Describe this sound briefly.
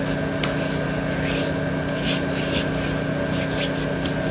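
Hands rubbing over bare forearms, skin on skin, in soft irregular strokes that come and go, over a steady electrical hum.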